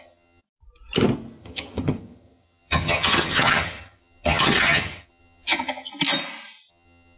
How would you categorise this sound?
Sound effects > Other mechanisms, engines, machines